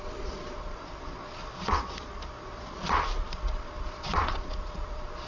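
Knife slicing mushrooms on a wooden cutting board: four sharp knocks of the blade meeting the board, evenly spaced about a second and a quarter apart.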